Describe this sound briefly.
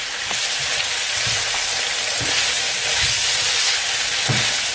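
Meatballs and onions sizzling in a hot frying pan while being stirred with a silicone spatula.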